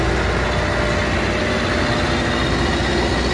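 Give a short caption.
A 2004 New Holland LB90B backhoe loader's diesel engine runs steadily as the machine drives and turns.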